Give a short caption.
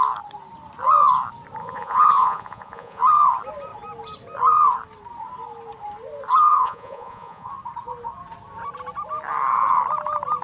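Zebra dove (perkutut) cooing.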